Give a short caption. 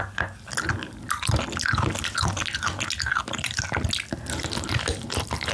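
Close-miked biting and chewing of whole raw abalone: crisp, crunchy bites mixed with wet chewing and mouth sounds.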